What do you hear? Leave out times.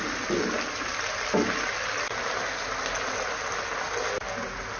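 Stir-fry sizzling and bubbling in a hot non-stick wok as liquid is poured onto the vegetables, a steady hiss with the occasional scrape of a spatula.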